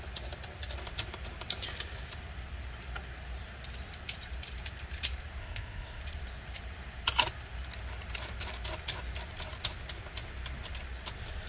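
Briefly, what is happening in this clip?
Irregular small clicks and ticks of a Torx T5 precision screwdriver turning screws into a laptop's metal bottom cover, with light knocks from hands handling the case, over a steady low hum.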